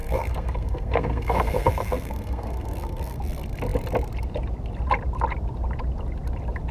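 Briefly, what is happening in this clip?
Steady low rumble of wind and water around a fishing kayak.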